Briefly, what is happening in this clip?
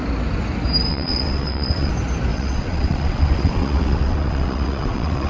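Steady city road traffic, with cars, motorbikes and buses passing.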